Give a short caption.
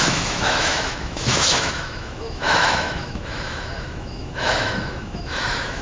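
A woman breathing heavily and unevenly.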